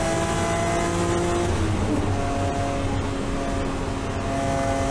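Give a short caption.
BMW M3 E36 race car's straight-six engine heard from inside the cabin, accelerating hard with its pitch climbing.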